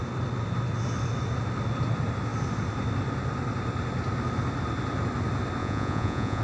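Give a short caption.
Diesel locomotive engine running steadily with a constant hum and whine as the replacement locomotive is brought onto the train.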